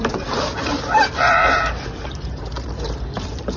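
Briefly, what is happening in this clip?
Rose-ringed parakeet calling.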